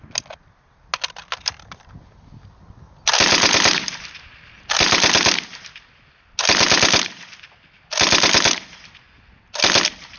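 Bren light machine gun on a tripod firing five short bursts of several rounds each, about one and a half seconds apart, at the rapid rate of 125 rounds a minute; the last burst is shorter. Light clicks come between the bursts.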